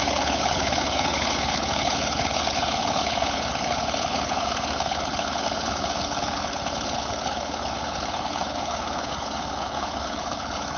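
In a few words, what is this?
power tiller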